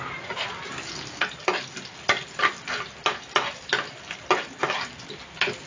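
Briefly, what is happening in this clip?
Sliced onion and garlic sizzling in oil as they are sautéed in a frying pan, with a metal ladle clacking and scraping against the pan in quick runs of strokes as it stirs.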